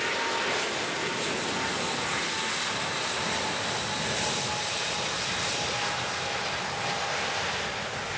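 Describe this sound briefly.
Boeing 777-200 airliner's twin turbofan engines at takeoff thrust during the takeoff roll.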